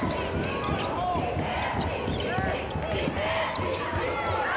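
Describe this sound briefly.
Basketball game sound: sneakers squeaking on the hardwood court and the ball bouncing, over the noise of the arena crowd.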